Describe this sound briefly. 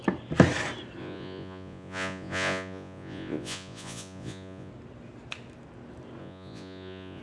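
Snow crab legs being broken apart and cleaned by hand over a bowl in a sink: irregular sharp cracks, clicks and knocks of shell.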